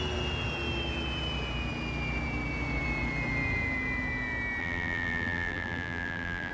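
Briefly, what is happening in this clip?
Westinghouse J34 axial-flow turbojet running: a loud steady rush with a high turbine whine. The whine holds and edges slightly up.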